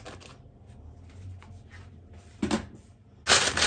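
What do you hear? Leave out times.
Baking paper crinkling and rustling as it is handled and folded in a baking dish.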